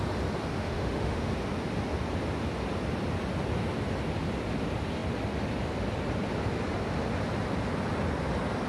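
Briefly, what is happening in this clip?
River rapids rushing over and between boulders.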